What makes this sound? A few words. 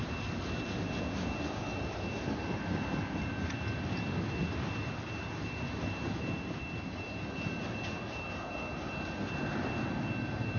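freight train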